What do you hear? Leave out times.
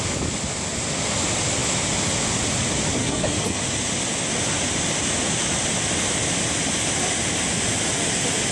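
Large waterfall plunging into a rocky gorge.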